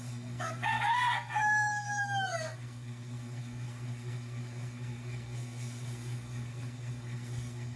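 A rooster crowing once, a call about two seconds long that falls in pitch at its end, over a steady low hum.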